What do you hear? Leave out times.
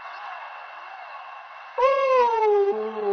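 A basketball game broadcast playing through a phone speaker, thin and tinny: arena crowd noise and faint commentary.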